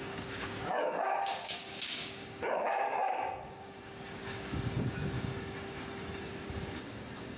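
Dogs barking in two short bursts, the first about half a second in and the second about two seconds in.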